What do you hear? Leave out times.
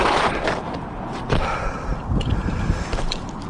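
Asphalt shingles being shifted on the roof and cut with a utility knife: rough scraping and rubbing strokes.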